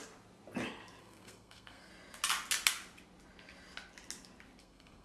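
Close-miked eating of king crab legs: sharp cracks and clicks of crab shell, loudest in a quick cluster of four or five about halfway through, with fainter clicks around it.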